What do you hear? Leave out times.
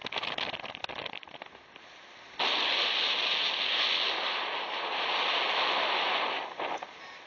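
Wind buffeting a camera microphone in flight under a paraglider.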